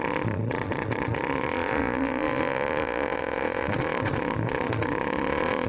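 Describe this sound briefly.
Suzuki Raider 150's single-cylinder four-stroke engine running through an open pipe and being revved a few times, with rapid sharp pops and crackles in the exhaust. The pops come from a remote-controlled rapid-backfire ignition relay set to its idle-rumble and rapid modes.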